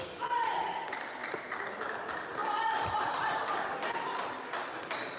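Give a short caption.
Table tennis balls clicking on tables and rubber bats in many quick, irregular ticks over the hum of people talking in a sports hall.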